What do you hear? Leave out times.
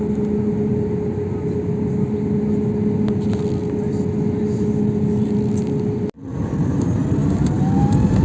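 Cabin noise of a Boeing 737's turbofan engines over the wing.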